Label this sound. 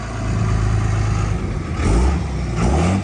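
truck engine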